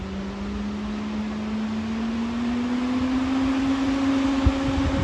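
A Camaro SS brushless outrunner radiator cooling fan running under PWM control and speeding up, its hum rising steadily in pitch and growing louder. A few low thumps come near the end.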